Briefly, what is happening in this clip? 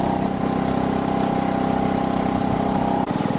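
Engine of a narrow wooden river boat running steadily under way.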